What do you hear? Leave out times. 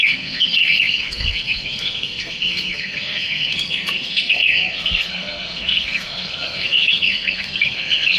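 Dawn chorus of many small birds chirping and twittering at once, dense and continuous.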